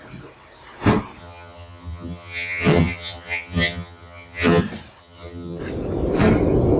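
Four sharp thuds evenly spaced about two seconds apart, with a few small clicks and a short rattle between them, then a low rushing swell that rises steadily near the end.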